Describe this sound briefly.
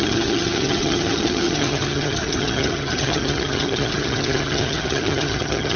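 Suzuki GSX1100S Katana's air-cooled inline-four idling steadily, just after starting.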